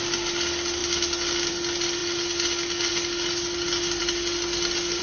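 Electric arc welding on a steel H-beam overhead: a steady crackling hiss from the arc, with a constant hum underneath.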